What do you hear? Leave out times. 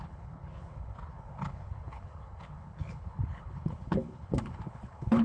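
Horse cantering on a sand arena surface, its hoofbeats coming in an even rhythm.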